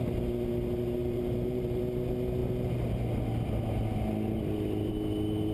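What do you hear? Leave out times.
Motorcycle engine heard from on board while riding, its pitch rising and falling several times with throttle and gear changes, over a steady rush of wind.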